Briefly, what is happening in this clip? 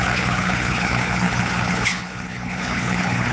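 Massey Ferguson tractor's diesel engine running steadily under a heavy load as it pulls a trolley piled with sugarcane.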